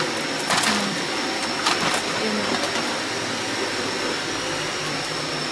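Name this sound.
handling noise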